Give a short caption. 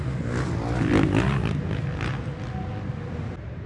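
A 450cc four-stroke KTM motocross bike's engine revving hard and backing off as it is ridden through sand corners and over jumps, with several loud passes that rise and fall in pitch.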